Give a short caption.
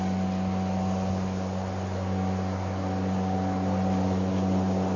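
ECHO 58-volt cordless lawn mower's brushless motor and blade running while mowing: a steady electric hum with a few fixed tones, growing gradually louder as the mower comes closer.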